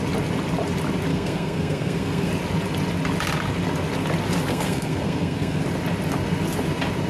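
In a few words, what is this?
simmering pot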